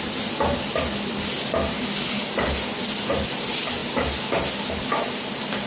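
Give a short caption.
Vegetables sizzling as they stir-fry in hot oil, with a steady hiss and frequent irregular knocks and scrapes of a stirring utensil against the pan.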